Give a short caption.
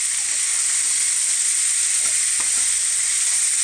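Boiled horse gram sizzling in hot oil in a pan while a steel ladle stirs and scrapes through the beans. A steady high hiss runs throughout, broken by irregular short scrapes and clicks from the ladle.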